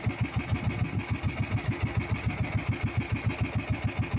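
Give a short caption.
Outrigger boat's engine running steadily at low speed, a fast, even pulsing beat with a faint steady whine above it.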